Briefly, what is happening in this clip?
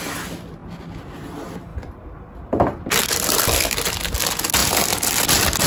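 Thin plastic bags crinkling and rustling as the bagged parts runners of a plastic model kit are unpacked, with sharp clicks and clacks of the plastic runners being handled.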